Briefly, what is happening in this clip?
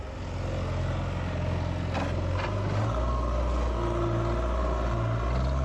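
Diesel engine of a JCB 3DX backhoe loader running under load while lifting and dumping earth.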